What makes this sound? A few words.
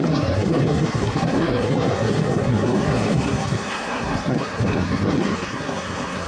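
wind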